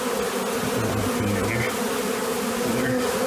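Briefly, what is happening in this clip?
A large honeybee swarm buzzing in a steady drone, stirred up after being shaken into a swarm box, with many bees in the air around the box.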